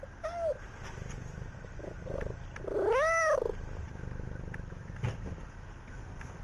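Domestic cat meowing: a short call about half a second in, then a longer, louder meow that rises and falls in pitch.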